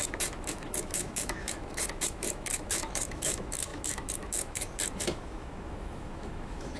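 Small 4 mm ratchet clicking evenly, about four clicks a second, as a go-kart brake caliper's pad retaining bolt is turned; the clicking stops about five seconds in.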